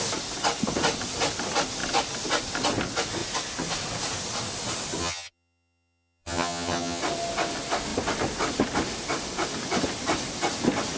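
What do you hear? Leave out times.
Narrow-gauge tank steam locomotive hauling its train: a hiss of steam.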